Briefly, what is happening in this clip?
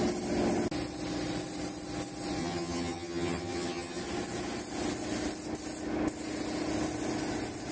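Air-fed paint spray gun hissing steadily as it lays a light mist coat of paint on a van roof, with a steady motor hum underneath.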